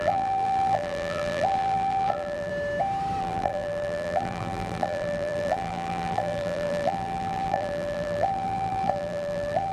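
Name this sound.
crossing alarm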